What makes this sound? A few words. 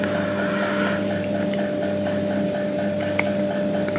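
hum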